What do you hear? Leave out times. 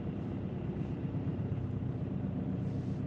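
Car engine running at low revs, heard from inside the cabin as a steady low hum while the car creeps slowly.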